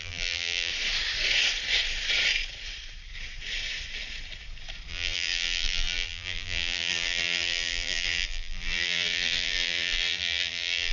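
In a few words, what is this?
snowboard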